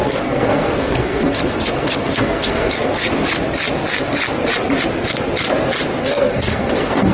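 Hand-held fish scaler scraping scales off a large whole fish in quick, even strokes, several a second, with scales rasping and flicking off, and one heavier knock near the end. A low murmur of voices sits underneath.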